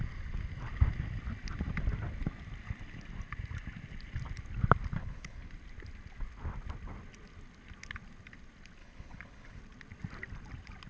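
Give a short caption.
Water moving around a camera held underwater, heard muffled through the water: a low, uneven rumble with scattered sharp clicks.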